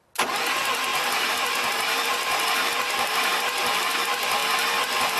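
Starter motor cranking the 1971 International Harvester bus's eight-cylinder engine with all spark plugs out, for a compression test on cylinder two. The cranking starts suddenly about half a second in and runs as a steady fast whir whose pitch creeps slowly up.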